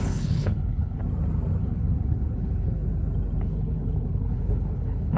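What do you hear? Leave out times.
A low, steady outdoor rumble.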